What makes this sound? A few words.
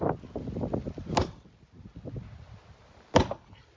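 axe chopping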